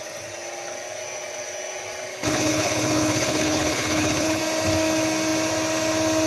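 Electric hand mixer running with its beaters in a bowl of eggs and sugar, whipping them until they double in volume. A steady motor whine that gets louder about two seconds in.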